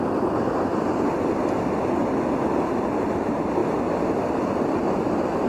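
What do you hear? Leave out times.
Steady rush of flowing river water, an even hiss-like noise that holds at one level without changing.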